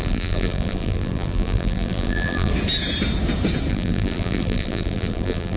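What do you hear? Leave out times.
Freight cars of a CSX manifest train rolling past close by: a steady heavy rumble of steel wheels on rail with clickety-clack over the joints, and brief high-pitched wheel squeals now and then.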